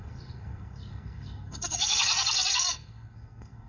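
A single loud, quavering animal bleat about two seconds in, lasting just under a second, over a steady low hum.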